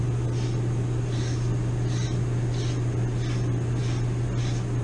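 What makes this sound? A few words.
deshedding comb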